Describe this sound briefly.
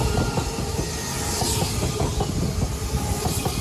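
Odakyu Line electric commuter train passing close by, its wheels clacking rhythmically over the rail joints.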